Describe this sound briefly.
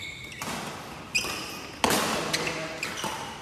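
Badminton rally: several sharp smacks of rackets hitting the shuttlecock.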